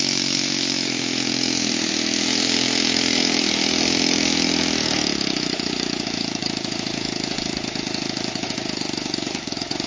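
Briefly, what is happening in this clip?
Saito FA-72 four-stroke glow engine of an RC Corsair running.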